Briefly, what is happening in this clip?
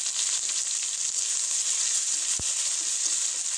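Sliced onions sizzling in hot oil with cumin seeds in a metal kadhai, a strong steady sizzle.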